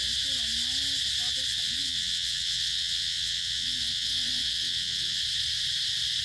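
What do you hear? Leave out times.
Steady, high-pitched drone of an insect chorus.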